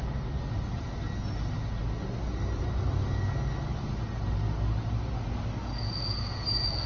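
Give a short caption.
Steady low rumble of background noise.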